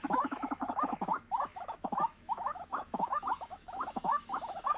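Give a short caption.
Waterhen calling in a long, fast series of croaking notes.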